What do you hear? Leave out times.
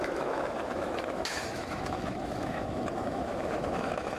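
Skateboard wheels rolling on asphalt, with sharp clacks of the board popping and landing during tricks.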